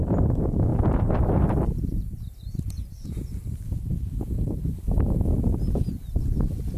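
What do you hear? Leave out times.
Wind rumbling on the phone's microphone, swelling and dropping, with rustling of grass and scattered light footsteps as the person walks along the creek bank.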